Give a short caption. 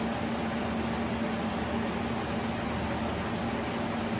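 Steady fan-like whir with a constant low hum, unchanging throughout.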